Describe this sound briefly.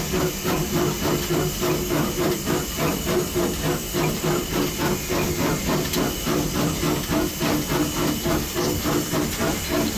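Cab of a 1916 Baldwin steam locomotive running under way: a steady rhythmic exhaust beat with steam hissing.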